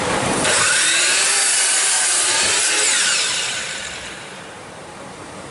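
A wooden board being slid along a miter saw's fence and table: wood rubbing and scraping. It starts about half a second in and fades away over the next three seconds.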